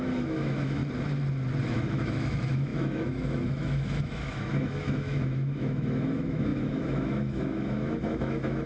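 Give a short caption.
Demolition derby truck's engine, heard from inside its stripped cab, running hard and revving up and down as it drives.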